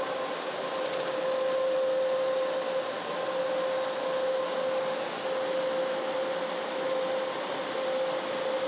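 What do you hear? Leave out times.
Touchless automatic car wash's air dryers blowing on the car, a steady rush of air with a constant whining tone, heard from inside the car's cabin.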